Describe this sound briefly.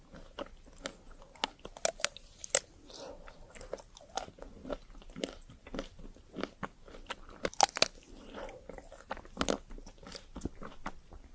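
Close-miked biting and chewing of a chocolate-coated ice cream bar with crushed nuts: the crisp chocolate shell cracks in many sharp, irregular crunches.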